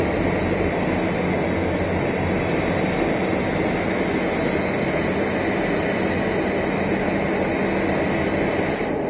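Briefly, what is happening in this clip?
Steady rushing noise of jet aircraft in flight, dipping briefly a few times.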